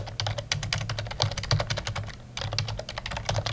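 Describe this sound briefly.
Typing on a computer keyboard: two quick runs of keystrokes with a short pause between them.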